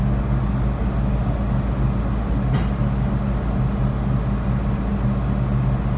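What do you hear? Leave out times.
A steady, unchanging low machine hum made of a few even tones, over a constant rushing rumble.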